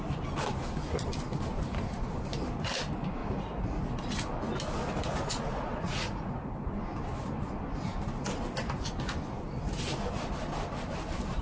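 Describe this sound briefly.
Denim jeans being handled and rubbed.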